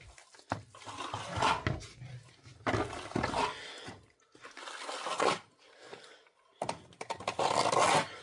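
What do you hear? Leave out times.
Wet plaster being smeared and scraped onto a concrete-block wall by hand and with a wooden float.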